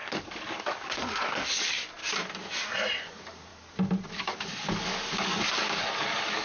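A wooden cabinet knocking, thumping and scraping as it is manhandled up the steps and through the door of a school bus, with a loud bump about four seconds in.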